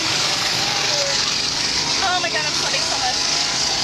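Steady rushing air noise on the ride-mounted microphone as the Slingshot catapult ride's capsule swings, with a few short vocal sounds from the riders in the middle.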